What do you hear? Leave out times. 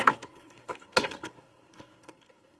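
Typing on a computer keyboard: an irregular run of key clicks.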